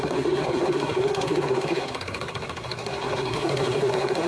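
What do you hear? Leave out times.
Makita scroll saw running, its reciprocating blade cutting through a painted wooden board.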